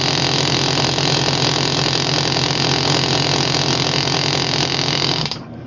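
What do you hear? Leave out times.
Pneumatic air-graver engraving handpiece with a Delrin body, its piston hammering a graver through mild steel on a lighter cut.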